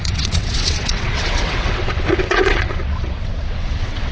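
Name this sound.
pebbles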